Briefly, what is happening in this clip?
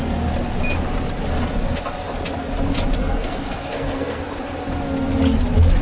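Komatsu 931.1 forestry harvester heard from inside its cab: the diesel engine and hydraulics drone steadily while the crane and head work.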